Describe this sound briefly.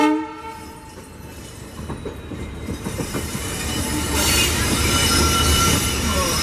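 Departing Indian Railways diesel locomotives sounding their horns.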